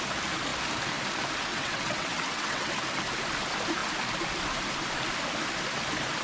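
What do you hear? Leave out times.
Small stream running through a narrow rock channel, water spilling over a low rock step: a steady, unbroken rush of water.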